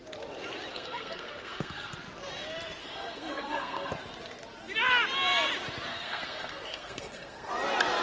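Pitch-side sound of a football match: players shouting and calling to each other over scattered spectator voices, with a few thuds of the ball being kicked. A louder burst of high shouts comes about four and a half seconds in as the ball is played across the goalmouth.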